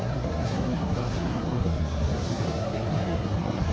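Moving city transit bus heard from inside the passenger cabin: steady low engine rumble and road noise. A faint steady hum runs through the first half and fades out.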